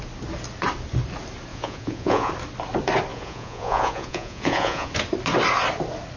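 Forks and spoons clicking and scraping against plates as several people eat, in scattered short clicks and brief scrapes.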